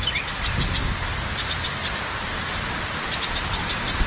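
Outdoor ambience: wind rumbling on the microphone, with a few short bird chirps at the start and scattered faint high chirps later.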